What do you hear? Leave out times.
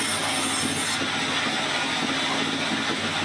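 Industrial band saw running steadily as logs are pushed through it.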